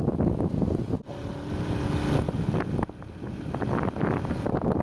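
Wind buffeting the microphone of a rider on a moving motorbike, with the motorbike's engine running underneath.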